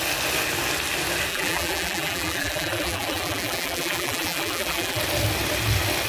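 Stuffed eggplant rolls in tomato sauce sizzling and simmering in a frying pan: a faint, steady hiss.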